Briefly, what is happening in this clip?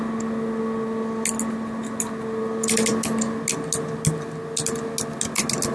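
Computer keyboard keys being typed.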